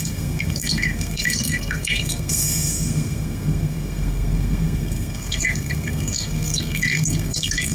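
Water dripping and splashing from a wet sponge squeezed by hand over a ceramic saucer. It comes in two spells of quick drips, the first about a second in and the second from about five and a half seconds, and each spell ends with a short hiss.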